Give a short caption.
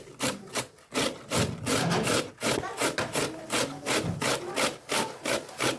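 Beetroot being grated on a stainless steel box grater standing in a metal tray.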